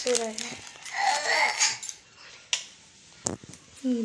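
A brief voice and a rustle, then the sharp click of a wall light switch being flicked on about three and a half seconds in.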